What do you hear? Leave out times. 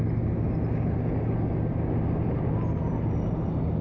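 Steady low drone over a constant wash of beach and surf noise.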